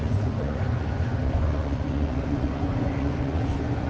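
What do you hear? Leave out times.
Ikarus 435 articulated city bus heard from inside the passenger cabin while driving.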